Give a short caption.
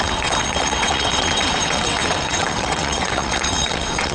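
Crowd clapping: many scattered, irregular hand claps over outdoor street noise.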